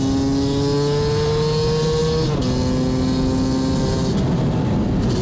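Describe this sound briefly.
Yamaha YZ250 two-stroke engine pulling hard under acceleration. Its pitch climbs in long sweeps and drops sharply between them, as on gear changes.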